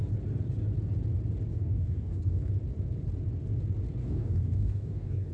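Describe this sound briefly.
Jet airliner heard from inside the cabin while it rolls along the ground: a steady, loud, low rumble of engines and airframe.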